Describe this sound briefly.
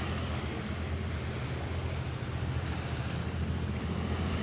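Large car ferry Sunflower Pearl's engines droning steadily as she passes, a low hum of several steady tones.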